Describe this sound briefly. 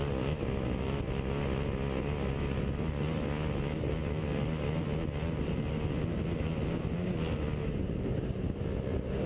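Dirt bike engine running under way.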